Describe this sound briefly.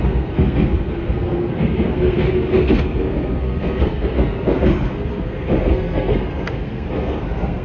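Electric commuter train heard from inside the car as it pulls out of the station and gathers speed. The motors give a faint whine that climbs slowly in pitch over a low rumble, and the wheels clack irregularly over rail joints and points.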